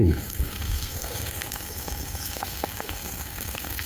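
Deer heart frying in butter in a pan over a campfire: a steady sizzle with scattered pops and crackles.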